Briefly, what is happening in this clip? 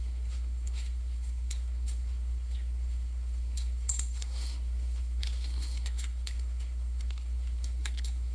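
Irregular clicks of a computer mouse and keyboard, often two close together, over a steady low hum.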